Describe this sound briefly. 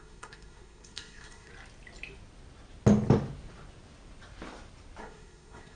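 Plastic storage boxes and medicine bottles being handled on a kitchen worktop: scattered clicks, rattles and knocks.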